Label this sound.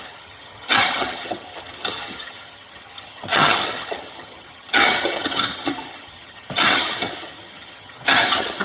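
knife cutting rope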